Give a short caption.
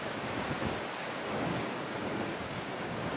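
Strong, constant wind buffeting the microphone.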